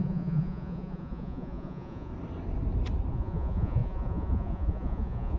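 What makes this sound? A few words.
wind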